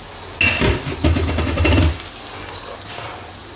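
Wooden spoon stirring capers into sauce in a non-stick frying pan, with one sharp knock about half a second in and a low rumble of handling for a second or so after it.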